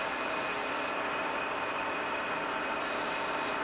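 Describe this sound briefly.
Myford MG12-HA hydraulic cylindrical grinder running with no work being ground: a steady machine hum with several steady whining tones from its motors and hydraulics.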